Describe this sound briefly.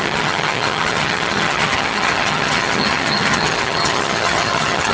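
00 gauge model trains running along the layout's track.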